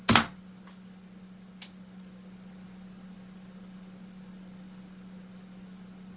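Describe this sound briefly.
A steady low hum.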